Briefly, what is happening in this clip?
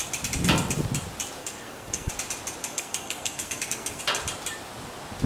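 A ratchet clicking rapidly and steadily as the tilt-up tower of a homemade wind turbine is raised, with a few dull knocks along the way.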